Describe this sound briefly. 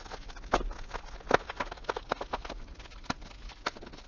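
Plastic bubble wrap crinkling as hands handle and open it, with irregular sharp crackles and clicks.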